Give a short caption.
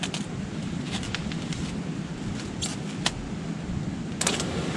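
Clear plastic stretch wrap crackling and snapping as it is handled and pulled around the poles, in scattered sharp clicks.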